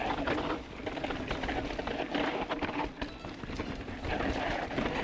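Mountain bike rattling and clattering as it rides fast over a rough, loose dirt trail, with a steady low rumble underneath.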